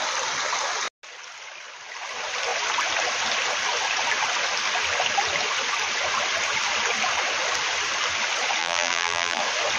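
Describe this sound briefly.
Shallow mountain stream running over and between granite boulders.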